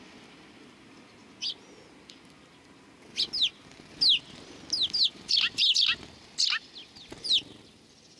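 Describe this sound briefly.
Eurasian tree sparrows chirping close by.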